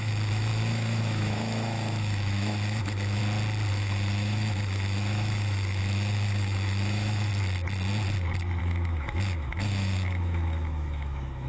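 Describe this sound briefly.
600 cc racing motorcycle's engine running hard at a steady high note.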